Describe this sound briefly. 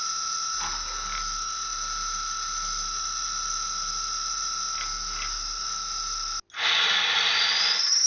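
Brushless motor spinning a 3D-printed gyroscope flywheel at full speed: a faint, steady high whine in two pitches, with a few faint clicks.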